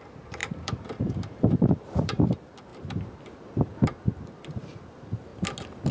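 A thin metal tool clicking and scraping against the slots of a rear brake caliper piston as it is levered round to wind the piston back into the caliper: irregular metallic taps and short scrapes.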